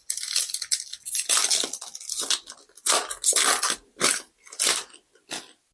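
Foil wrapper of an Upper Deck Allure hockey card pack being torn open and crinkled: a string of short crackling rips, loudest a little past halfway, stopping about five and a half seconds in.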